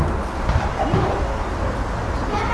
Köln, Richard-Wagner-Str. - living situation
backyard, slightly strange living situation, inbetween designed appartments and social housing
Köln, Deutschland